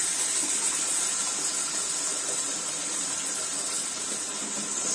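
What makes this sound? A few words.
running water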